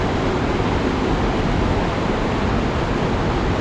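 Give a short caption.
Steady rushing of a mountain river's water.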